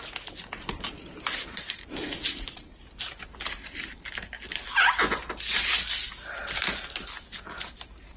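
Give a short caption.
A sheet of paper being folded and creased by hand into a paper airplane: irregular rustling and crinkling, with short sharp taps as the folds are pressed down.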